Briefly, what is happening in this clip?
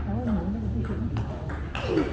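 A table tennis rally.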